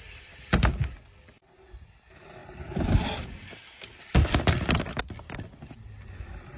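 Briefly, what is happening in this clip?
Mountain bike riding dirt jumps: tyres rushing over packed dirt and the bike thudding down on landings.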